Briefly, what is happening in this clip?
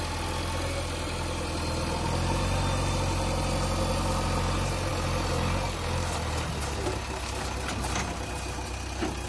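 JCB backhoe loader's diesel engine running steadily while the front loader bucket is worked.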